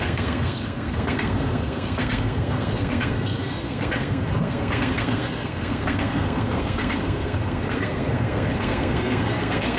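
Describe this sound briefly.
Train cars rolling past steadily, their wheels clicking over the rail joints in a continuous, uneven stream.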